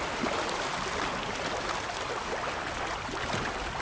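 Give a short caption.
Small waves lapping and splashing against shoreline rocks.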